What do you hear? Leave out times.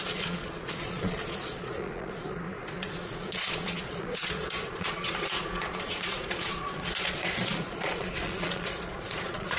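The paper sleeve and gold foil wrapper of a Dairy Milk Silk chocolate bar, handled and unwrapped by hand. Scattered crinkles, rustles and light taps.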